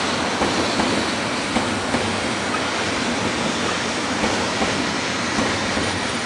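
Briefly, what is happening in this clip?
Shinkansen bullet train rolling slowly past on the rails: a steady rumble with irregular clicks of the wheels over rail joints.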